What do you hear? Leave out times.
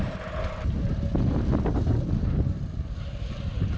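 Tractor running with a rotary slasher engaged, cutting a crop of vetch: a steady low rumble with a faint constant whine above it.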